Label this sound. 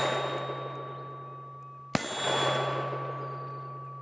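revolver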